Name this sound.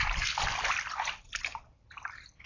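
water splashing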